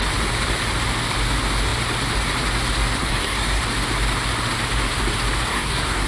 保生村, Fangliao Township, Pingtung County - Beside the fish pond
Late night on the street, Traffic sound, Beside the fish pond, Frog croak
Pingtung County, Taiwan